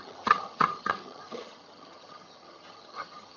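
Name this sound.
knife on can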